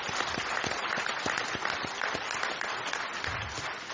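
Audience applauding, a run of sharp claps with single claps standing out.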